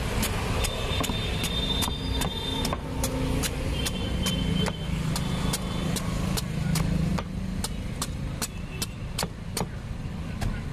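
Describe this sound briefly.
A heavy knife chopping and shaving the rind of a raw jackfruit in many quick, irregular sharp strokes, over a steady rumble of road traffic.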